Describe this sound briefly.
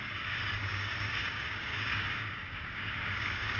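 Skis sliding over groomed snow on a steady downhill run: a continuous hiss that swells and eases slightly, with wind rushing over the camera's microphone.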